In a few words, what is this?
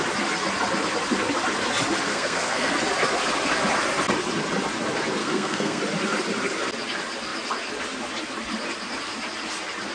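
running water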